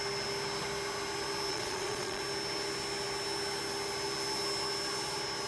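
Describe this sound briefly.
Doosan Puma V400M CNC vertical turning lathe running under power: a steady mechanical hum with two constant whine tones, one mid-pitched and one very high. Lower hum tones step on and off a few times.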